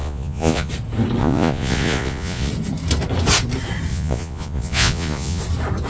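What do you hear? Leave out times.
Hands working an upholstery cover over a golf cart seat: irregular rustling, scraping and light knocks as the cover is pulled and shifted on the seat base, with a steady low hum underneath.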